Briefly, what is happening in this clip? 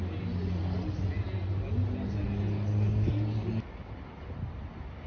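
Diesel engine of a parked fire engine idling with a steady low rumble.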